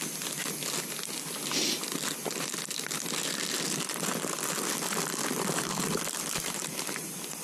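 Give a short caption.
A plastic bag crinkling and rustling as it is handled, an irregular crackle that swells and fades throughout.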